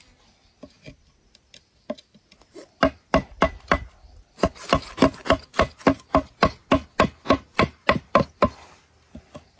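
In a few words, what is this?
bamboo chopping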